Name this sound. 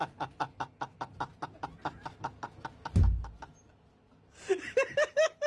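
laughter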